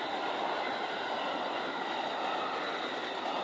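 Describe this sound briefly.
Passenger train's locomotive horn sounding about six blasts of a multi-note chord as it approaches. The last blast drops in pitch as the locomotive goes by. It gives way to the steady rumble of the passenger cars' wheels rolling past on the rails.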